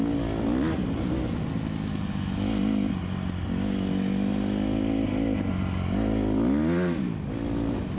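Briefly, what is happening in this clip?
Honda CRF150RB dirt bike's four-stroke single-cylinder engine revving up and down as it is ridden hard, its pitch repeatedly climbing and dropping with throttle and gear changes.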